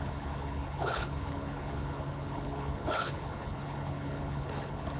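Round chainsaw file rasping across a saw-chain cutter tooth, two short push strokes about two seconds apart, sharpening the chain by hand.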